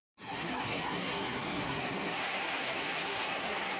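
Steady rushing of a waterfall: a constant dense roar of falling water that sets in about a third of a second in and holds level, its hiss growing a little brighter after about two seconds.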